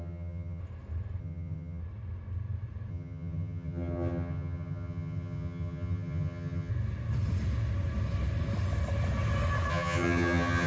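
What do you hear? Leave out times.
Approaching CSX freight train: the diesel locomotives' engine rumble grows steadily louder as the train nears. Three short blasts of the locomotive air horn sound.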